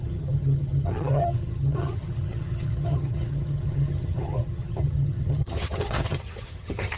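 Cats mating: a few short, wavering yowls and growls over a steady low rumble. About two-thirds of the way through the rumble stops abruptly, leaving faint clicks and rustles.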